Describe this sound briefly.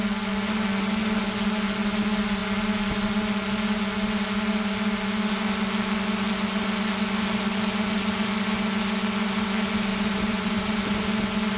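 Multirotor drone's electric motors and propellers humming steadily, heard close up from the camera on the drone.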